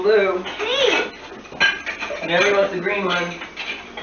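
Plates and cutlery clinking, with a sharp clink a little under two seconds in, under indistinct talk from several people.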